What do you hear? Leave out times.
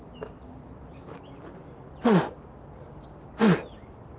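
Birds chirping in the background.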